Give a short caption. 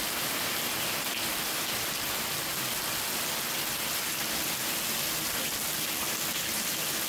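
Steady rainfall, a continuous hiss of rain with the odd sharper drip standing out.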